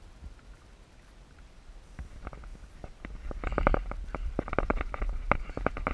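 Rod-and-reel handling noise as a hooked fish is fought from a kayak: irregular clicks and knocks over a low rumble. These grow busier and louder from about two and a half seconds in, when the rod is grabbed.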